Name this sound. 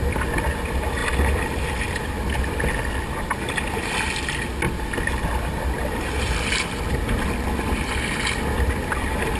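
kayak paddling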